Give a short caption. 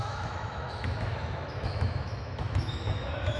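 Pickup basketball game on a hardwood court: the ball being dribbled and bouncing, with sneakers squeaking in short chirps of shifting pitch as players cut and stop.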